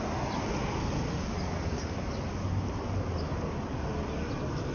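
Steady outdoor background rumble, low and even, with a few faint ticks scattered through it.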